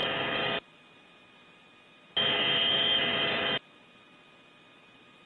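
Two bursts of buzzy radio static as the radio channel is keyed open with no voice. The first runs about three-quarters of a second at the start; the second, about a second and a half long, comes a little past the middle. Each cuts in and out sharply, over a faint steady hiss with a thin whine.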